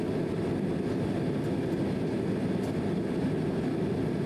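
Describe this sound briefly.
Steady low rumble of cabin noise inside a Boeing 767-300 airliner during pushback, even and unchanging throughout.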